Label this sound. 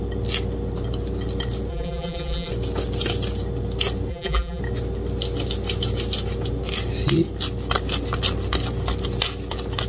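hands kneading dough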